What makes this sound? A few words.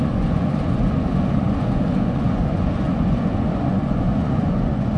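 ship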